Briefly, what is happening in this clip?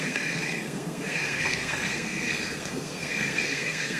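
Spinning reel being cranked in short runs during a lure retrieve.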